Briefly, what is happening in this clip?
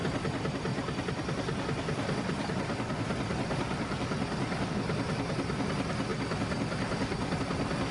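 Steam launch under way, its engine running with a steady, rapid, even beat.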